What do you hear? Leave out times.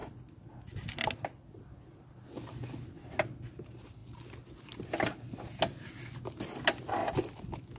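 Irregular soft rustles and light clicks of hands handling succulent seedlings and potting soil.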